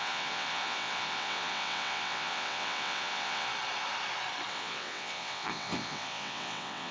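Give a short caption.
Hot air rework station blowing a steady rush of hot air, with a thin steady whine, onto a heat-shrink sleeve around an egg.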